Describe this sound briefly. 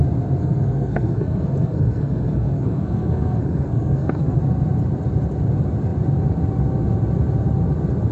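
A car driving on a wet road, heard from inside the cabin: steady engine and tyre noise with a faint whine that slowly rises and falls in pitch. A few light clicks come through.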